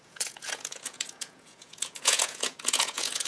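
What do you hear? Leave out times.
Foil wrapper of a 2015 Donruss football card pack crinkling as fingers pull it open.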